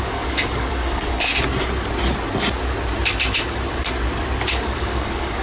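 Small handling noises of craft supplies and paper on a cutting mat: scattered light clicks and rustles, with one sharper click a little past three and a half seconds in, over a low steady hum.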